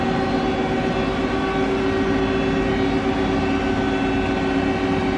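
Steady hum of powered-up machinery: a low drone with a few steady tones over it, unchanging throughout.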